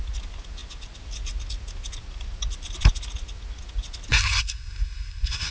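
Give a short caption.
Hand ratchet clicking in short runs as oil pan bolts are backed out.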